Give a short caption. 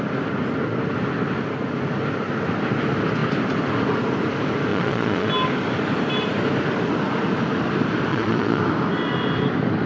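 Motorcycle riding along a city road.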